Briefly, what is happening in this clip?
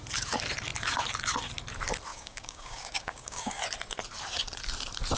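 A corgi crunching and chewing pieces of its raw-food meal: a steady run of irregular crunches.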